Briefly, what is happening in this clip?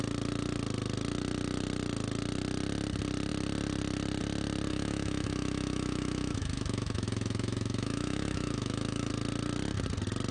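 Homemade trike motorcycle's engine running as it is ridden through grass and mud.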